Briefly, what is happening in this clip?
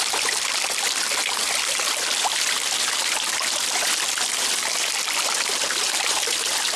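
Fountain water splashing and trickling steadily into its basin.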